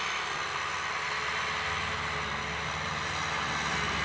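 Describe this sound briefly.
Kubota M6040SU tractor's diesel engine running steadily under load as it pulls a disc plough through the ground.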